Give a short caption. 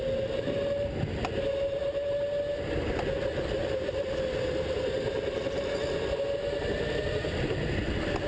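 Go-kart running at speed, heard from a camera mounted on the kart: a loud, steady whine from the drive that rises and falls in pitch as the kart slows for corners and speeds up again, over a rough rumble, with a few light knocks.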